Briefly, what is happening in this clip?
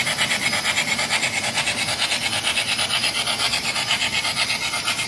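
MTH O-gauge Shay geared steam locomotive model's sound system giving fast, even chuffing, with the metal wheels of the locomotive and loaded log cars rolling on the track.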